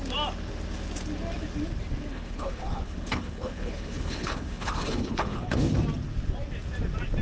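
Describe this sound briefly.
Old plastic window frames clattering as they are thrown into a steel skip: a few sharp crashes.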